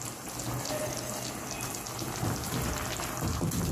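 Sauce sizzling and crackling softly in a nonstick pan around freshly added baked chicken wings, with a few soft knocks near the end as a silicone spatula starts stirring.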